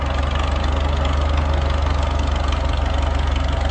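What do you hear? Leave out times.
1937 Farmall F20's four-cylinder engine running unmuffled as the tractor is driven, loud up close.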